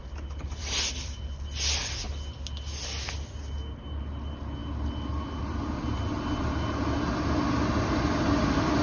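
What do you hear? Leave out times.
Scania S tractor unit's diesel engine idling at about 600 rpm, heard from inside the cab as a steady low rumble, with several short clicks of console switches over it.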